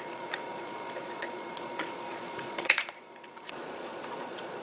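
Scattered light clicks and taps from small screws, a screwdriver and metal screen brackets being handled on a laptop lid, over a steady background hum. A short cluster of louder clicks comes about three seconds in.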